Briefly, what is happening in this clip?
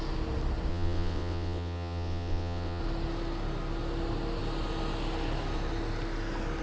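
Skid steer loader's engine running steadily on a construction site.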